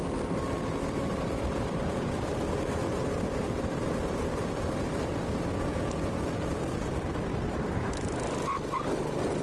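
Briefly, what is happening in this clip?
A go-kart's 270 cc four-stroke engine running under load, heard on board, its note drifting slightly up and down as the kart laps the track.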